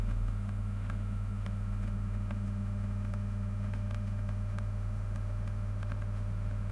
Weißwasser, Germany - Transformer 2– eletrical hum, spattering rain
The small transformer next to the larger oddly makes a deeper hum.
Weißwasser/Oberlausitz, Germany